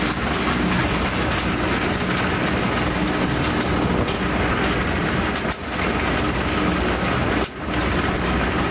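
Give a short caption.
Construction site hoist cage travelling on the outside of a tower, its drive running with a loud, steady mechanical noise and a low hum.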